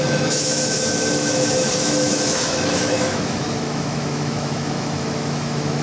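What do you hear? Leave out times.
Inside an MTR Metro-Cammell M-Train car standing at a platform: the car's ventilation and equipment keep up a steady hum while the passenger doors close.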